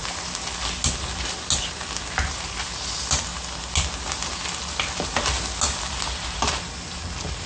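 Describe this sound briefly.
A spatula stirring dried radish greens, onion and green onion in a pan of shallow liquid.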